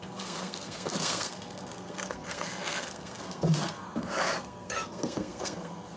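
A cloth towel rustling and rubbing in several swishes, with one dull thump about three and a half seconds in and a few lighter knocks near the end as a cardboard box is shifted on a folding table.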